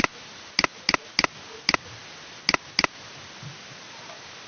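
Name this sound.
mouse click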